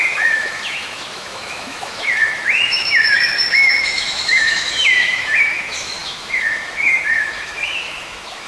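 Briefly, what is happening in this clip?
A chorus of birds calling in many short chirps and whistles, several sweeping sharply up in pitch, over a steady hiss of background noise.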